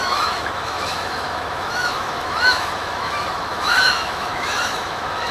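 Racing quadcopters' motors and propellers whining in short swoops that rise and fall in pitch with the throttle, over a steady background hiss. The louder swoops come about two and a half and three and a half seconds in.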